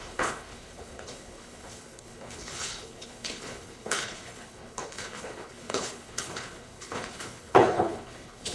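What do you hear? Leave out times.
Kitchen clatter: scattered knocks, clinks and thuds of dishes and containers being handled.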